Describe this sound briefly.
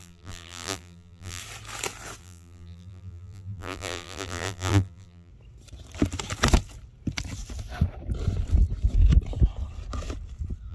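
Cardboard shipping box being slit open with a knife and handled.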